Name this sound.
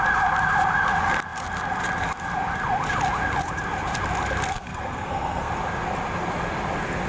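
siren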